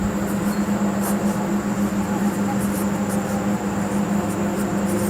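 Pen scratching on paper in short strokes as words are written, faint, over a steady low electrical hum.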